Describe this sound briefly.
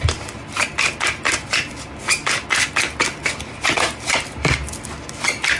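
A deck of tarot cards being shuffled by hand.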